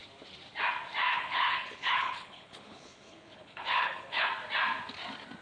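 A dog barking in two runs of three or four barks, the first about half a second in and the second about three and a half seconds in.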